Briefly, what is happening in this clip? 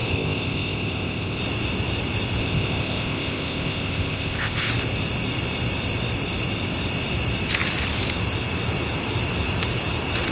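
Steady low hum under a constant high, warbling whine.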